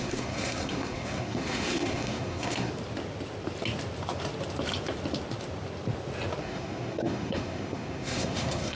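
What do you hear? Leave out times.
Golden hamster shifting in dry hay bedding while asleep.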